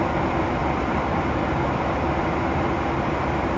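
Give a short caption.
Steady drone of an airliner cabin in cruise: jet engine and airflow noise heard from inside the plane, even and unchanging, mostly low-pitched with a faint steady hum.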